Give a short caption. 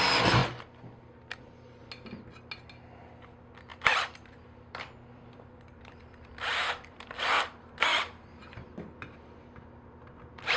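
Handheld power drill cutting into aluminium angle stock, countersinking screw holes.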